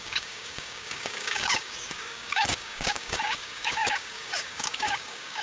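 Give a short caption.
Hands handling and fitting the plastic parts of an action figure onto its display base: irregular clicks, taps and rustles, with short squeaks now and then.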